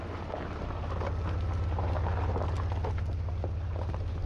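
SUV driving slowly off the bank onto lake ice: a low, steady engine rumble with scattered crackles and crunches under its tyres, busiest about two to three seconds in.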